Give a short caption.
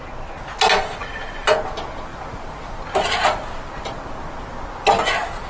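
A spoon scraping and clinking against a pan as buttery brown-sugar sauce is spooned over sliced bananas.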